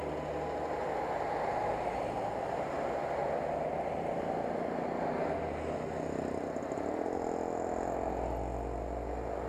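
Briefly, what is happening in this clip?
A column of Lada Nivas and other cars driving past one after another on a paved road.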